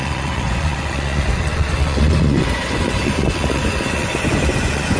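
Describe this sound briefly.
Ford F-350's 7.3L Power Stroke turbo-diesel V8 idling steadily, with a few louder low swells along the way.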